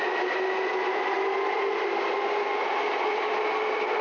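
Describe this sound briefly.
Electric commuter train accelerating out of a station: a whine of several tones rising steadily in pitch as it gathers speed, over the running noise of the wheels on the rails.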